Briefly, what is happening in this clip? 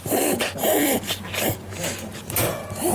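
Shiba Inu reverse sneezing.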